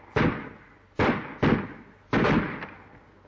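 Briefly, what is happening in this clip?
Gunfight.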